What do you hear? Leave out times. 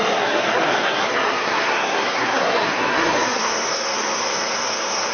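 Steady wash of ocean surf on a sandy beach, an even hiss with no breaks.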